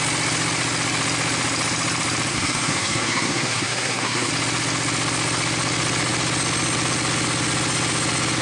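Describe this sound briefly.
Band sawmill running with its blade cutting through a log: a steady mechanical drone with a dense hiss of the blade in the wood.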